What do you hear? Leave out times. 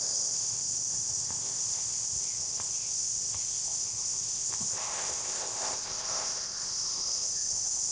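Steady high-pitched insect chorus, continuous shrill trilling.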